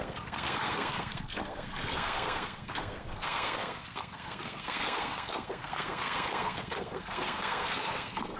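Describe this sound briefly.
A steady low rumble.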